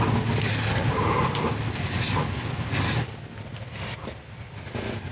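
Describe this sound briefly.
Damp brush scraping along fresh mortar in the joints between brick slips as the joints are smoothed.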